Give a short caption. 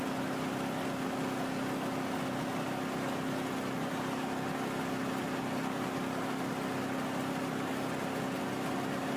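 Chevrolet Silverado's 4.8-litre V8 through a loud aftermarket exhaust, heard from inside the cab, pulling hard at high speed, with wind and tyre noise beneath. The engine note climbs slowly and steadily as the truck accelerates toward 120 mph.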